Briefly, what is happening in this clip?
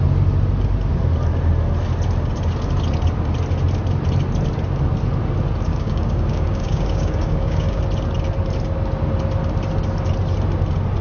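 Scania N230UD double-decker bus's 9.3-litre five-cylinder diesel engine pulling along at speed, heard from the upper deck as a steady low drone mixed with road noise and light rattling of the bodywork and fittings.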